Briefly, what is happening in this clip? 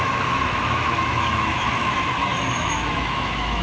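Sydney Trains Waratah double-deck electric train slowing to a stop at the platform, its traction motor whine falling in pitch as it slows, over a steady hum and rumble.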